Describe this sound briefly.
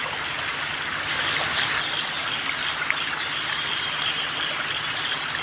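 Steady rush of running stream water.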